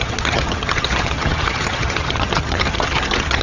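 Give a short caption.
Steady rain falling: a dense, even patter of drops.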